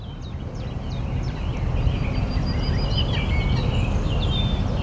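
Woodland birdsong: several small birds chirping and trilling over a low rumble. It fades in over the first second or so.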